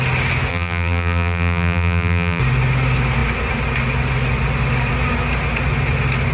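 Honey bee colony buzzing as a steady drone, many bees in the air around their disturbed nest in an open trash can. A brief knock right at the start.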